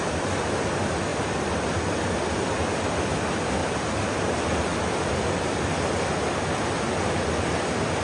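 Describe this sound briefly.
Steady rush of a fast mountain river running over rocky rapids.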